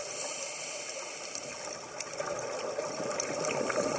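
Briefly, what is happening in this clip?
Scuba diver breathing through a regulator underwater.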